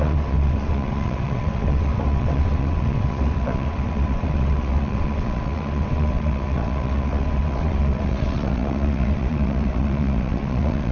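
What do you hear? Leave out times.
Interior noise of a London Overground Class 710 electric multiple unit running at speed: a steady low rumble of the wheels on the track.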